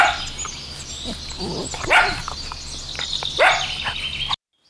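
A dog barking three short times, about a second and a half apart, each bark falling in pitch. The sound cuts off abruptly near the end.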